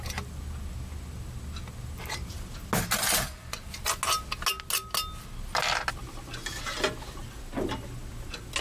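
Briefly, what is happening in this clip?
Tin snips cutting thin copper sheet and the sheet being handled: scattered sharp metallic clicks and rattles over a low steady hum.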